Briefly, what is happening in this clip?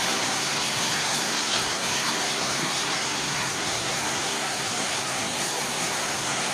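Steady rain tapping on a roof, an even hiss with no separate drops standing out.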